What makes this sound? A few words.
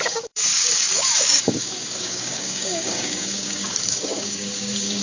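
mortar and pestle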